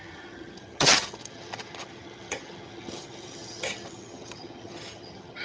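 Handling noise on a phone's microphone: scattered short rustles and knocks as the phone is moved, the loudest about half a second in.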